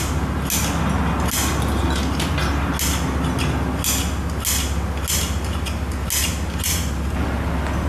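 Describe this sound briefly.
Bonsai scissors snipping through the fine roots of a shinpaku juniper's root ball.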